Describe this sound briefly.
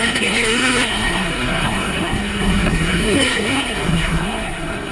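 KTM 250 EXC enduro motorcycle engine under way, its pitch rising and falling over and over as the throttle is opened and closed.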